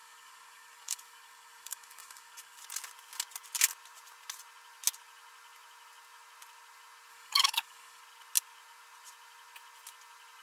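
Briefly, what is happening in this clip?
Scattered light metallic clicks and scrapes of a hand tool tightening the gantry rail bolts on an Ender 3 V2 printer frame.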